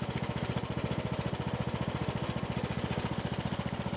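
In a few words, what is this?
lawn mower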